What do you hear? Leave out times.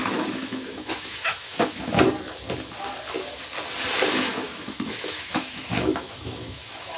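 Wet sponges squeezed and squished by hand in a tub of thick soap suds.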